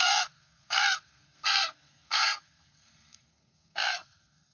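Common raven cawing: four harsh caws in quick even succession, then two more after a short pause.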